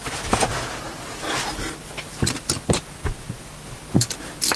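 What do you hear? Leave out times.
Small plastic LEGO pieces clicking and rattling as they are picked up with metal tweezers, set down on the table and pressed together. The clicks come irregularly, with short stretches of soft rustling between them.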